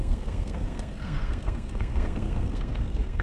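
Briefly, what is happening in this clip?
Mountain bike riding noise from a rider-mounted camera: steady wind rumble on the microphone over tyres running on dry dirt and the bike's rattles and clicks.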